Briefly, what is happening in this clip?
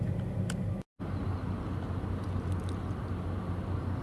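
Steady low engine drone of harbour work vessels, a floating crane and an anchor-handling boat, broken by two brief drop-outs to silence at the cuts. Faint high chirps are heard over it in the last part.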